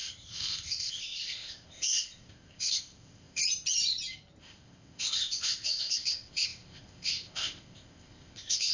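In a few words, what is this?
myna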